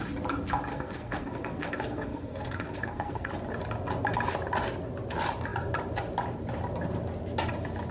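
Irregular light taps, scuffs and slaps on stone paving as a man in flip-flops and a German Shepherd dart about after a small ball: footsteps, paws and claws, and light kicks of the ball.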